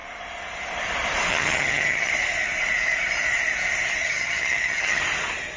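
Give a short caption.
Amtrak Acela Express electric high-speed trainset passing at speed.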